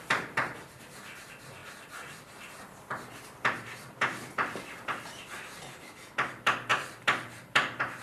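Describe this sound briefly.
Writing on a lecture board: runs of short taps and scraping strokes.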